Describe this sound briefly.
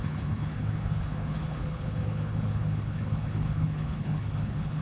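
BMC 827 Pro dump truck's diesel engine running steadily while its hydraulic tipper raises the loaded bed to dump.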